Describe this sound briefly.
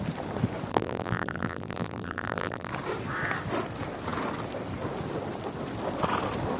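Steady rush of splashing and spraying water around a ride boat.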